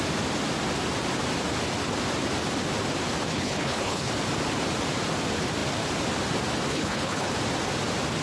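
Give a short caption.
Steady, even rushing noise that does not change in level or character.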